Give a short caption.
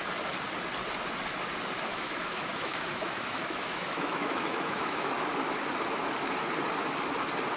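Shallow rocky mountain stream running and splashing over stones in a steady rush, its level stepping up and down several times.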